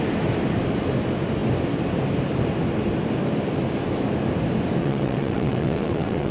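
Steady rushing outdoor noise, even throughout, with no distinct sounds standing out.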